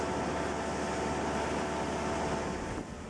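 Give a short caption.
Motorboat under way on a lake.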